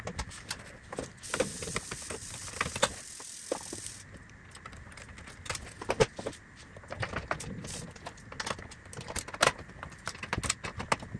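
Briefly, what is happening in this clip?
Scattered small clicks and light metallic clinks from hands and a small screwdriver working on an open receiver's metal chassis and front panel, irregular and faint.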